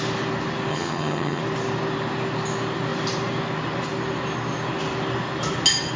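A steady mechanical hum with one held low tone. Over it come a couple of short crinkles from the plastic ice candy wrapper as it is bitten open and handled, one just after the start and one near the end.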